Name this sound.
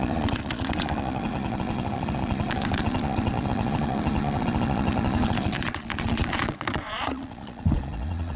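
chainsaw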